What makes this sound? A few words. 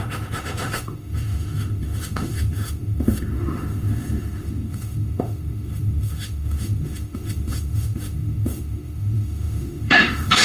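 safety razor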